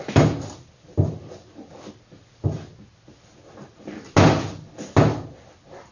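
Irregular knocks and thumps, about half a dozen, the loudest about four seconds in: an MGB seat back and its metal frame bumping on a steel tool chest as its vinyl cover is tugged off the foam.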